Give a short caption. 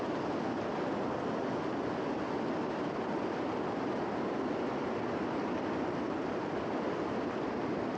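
Steady rush of a fast mountain river running over rocks and riffles, an even rushing that doesn't change.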